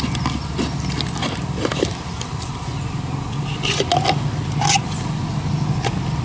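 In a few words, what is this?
footsteps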